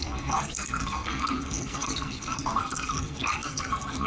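Water dripping and splashing inside a clear plastic bottle as a cat drinks with its head inside it. The drips and small splashes come irregularly.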